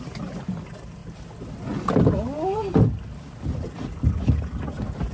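Small open boats drifting on calm sea: water lapping and slapping against the hulls, with a few soft knocks. About two seconds in comes a short wavering call, like a voice.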